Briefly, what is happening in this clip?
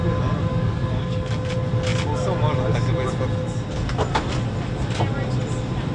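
Airliner cabin during boarding: a steady low hum from the parked aircraft.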